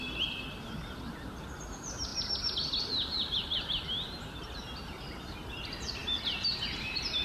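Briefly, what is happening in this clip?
Small birds chirping and calling on and off over a steady background hiss.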